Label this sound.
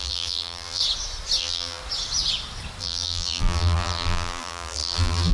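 bird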